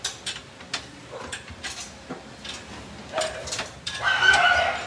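Light metallic clicks and clinks of hand tools and bolts while a Nissan Sentra's front shock absorber is worked on. About four seconds in, a louder drawn-out animal call begins and runs on.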